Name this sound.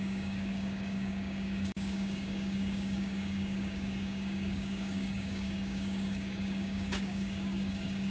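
aircraft cabin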